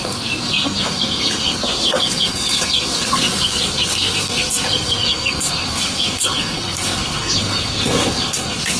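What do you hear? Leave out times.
A flock of free-range chickens calling continuously: many rapid, high, falling peeps and clucks overlapping.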